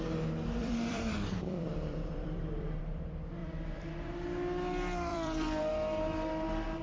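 Race car engines going past on the circuit: a loud pass starting suddenly with its note dropping away, then a second car whose note climbs, holds, and falls as it goes by.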